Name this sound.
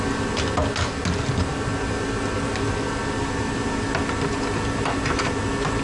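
power tool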